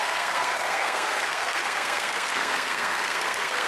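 Large crowd applauding steadily: dense, continuous clapping from a theatre audience and the dancers on stage.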